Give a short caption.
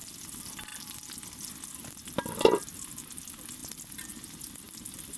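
Sliced onions sizzling in hot oil in a metal kadai over a wood fire: a steady frying hiss.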